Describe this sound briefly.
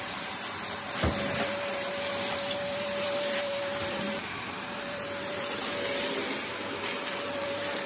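Dyson DC02 cylinder vacuum cleaner running steadily while its floor head is pushed back and forth over a grit-covered carpet, sucking up the debris. A steady whine comes and goes, and there are a few short knocks of the head against the floor.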